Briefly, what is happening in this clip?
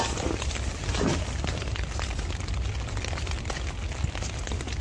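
Nylon stuff sacks and a rucksack being handled and packed: rustling and crinkling fabric with scattered soft knocks, over a low steady rumble.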